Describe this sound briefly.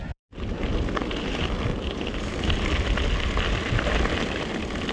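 Wind buffeting the microphone of a camera riding on a moving mountain bike, a heavy fluctuating rumble with scattered clicks and rattles from the bike over the ground.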